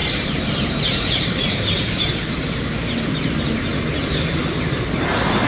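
A flock of green parakeets screeching as they come in to roost in street trees: many overlapping short, falling, harsh calls over a steady rumble of city traffic. The traffic noise swells near the end.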